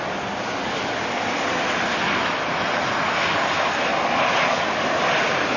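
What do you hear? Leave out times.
A McDonnell Douglas MD-80 on final approach: its rear-mounted Pratt & Whitney JT8D engines grow loud and pass overhead, and the whine falls in pitch as the jet moves away.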